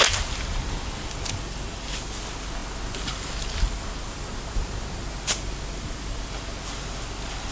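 A golf swing with a 7-iron: one sharp crack of the club striking a ball sitting down in wet rough, about a third of half a second in, followed by a low steady background rumble.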